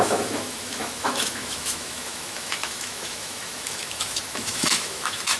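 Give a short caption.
Soft scuffing, rustling and scratching of a kitten rolling and wrestling a toy on a shaggy rug, its paws and claws catching the pile.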